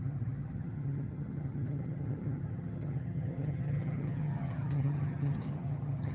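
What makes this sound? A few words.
car engine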